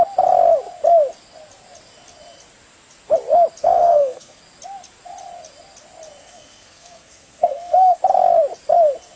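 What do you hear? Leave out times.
Spotted doves cooing.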